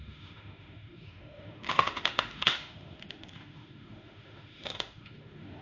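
A kerupuk, a crisp fried cracker, crunching and breaking: a dense burst of crackles about two seconds in, then a shorter crunch near five seconds.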